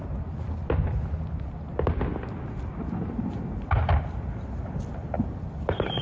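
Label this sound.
fireworks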